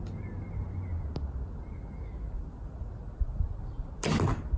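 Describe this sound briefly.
Recurve bow with a silenced string being shot.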